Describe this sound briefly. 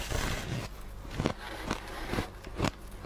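Biting and chewing a slab of refrozen shaved ice: dense, repeated crisp crunches and crackling of icy grains.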